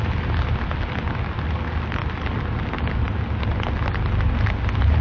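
Steady rain falling on a street, with many individual drops ticking sharply. A low rumble swells near the end.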